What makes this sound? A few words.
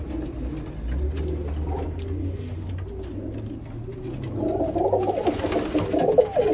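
pigeon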